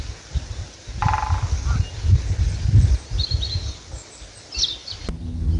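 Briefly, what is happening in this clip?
Wind buffeting the microphone in gusty low rumbles, with small birds chirping now and then.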